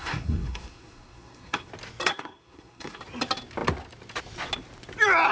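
Scattered knocks and scuffling clatter from people scrambling around a wooden deck and railing, then a short wavering shout or yelp about five seconds in.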